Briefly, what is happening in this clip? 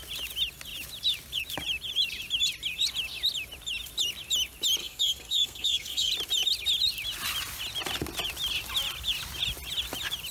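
A crowd of newly hatched ducklings peeping together in rapid, high chirps that overlap without pause. A few brief rustles from the birds being handled break in now and then.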